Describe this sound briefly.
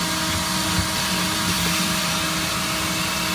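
Car wash vacuum running steadily, a constant suction hiss with a steady motor whine.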